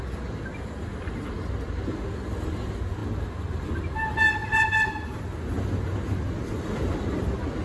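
R32 subway train approaching on the rails with a steady low rumble that grows louder as it nears. About halfway through, its horn sounds in one brief blast of about a second.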